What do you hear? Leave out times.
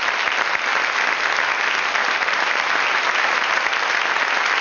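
Audience applauding steadily.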